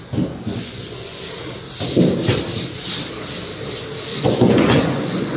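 Chalkboard duster wiping across a blackboard: a faint rubbing hiss in repeated strokes that starts about half a second in, with a few light knocks.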